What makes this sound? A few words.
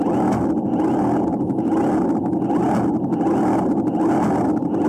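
robotic fish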